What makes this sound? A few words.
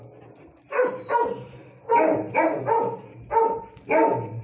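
dog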